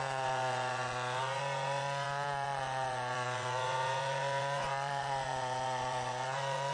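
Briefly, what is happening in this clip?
Chainsaw cutting into a large tree trunk in a bore cut.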